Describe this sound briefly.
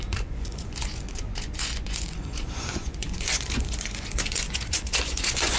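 Plastic trading-card pack wrappers crinkling, with cards being handled and shuffled.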